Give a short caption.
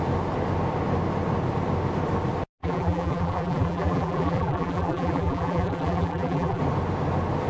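Steady engine drone of a ship underway with a rush of water noise, level throughout.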